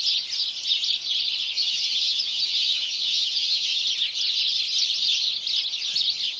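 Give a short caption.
A flock of house sparrows chirping continuously: many overlapping chirps merge into a steady chatter.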